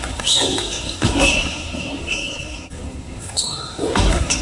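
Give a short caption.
Table tennis rally: the ball clicks sharply off the paddles and the table.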